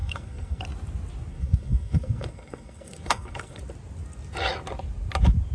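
Pipe peeler being fitted and clamped onto the end of a polyethylene pipe: scattered clicks and knocks of the tool against the pipe, the sharpest near the end, over a low rumble.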